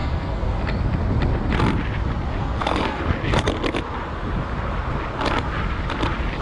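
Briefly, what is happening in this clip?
Wind buffeting the microphone and street traffic noise heard from a moving bicycle.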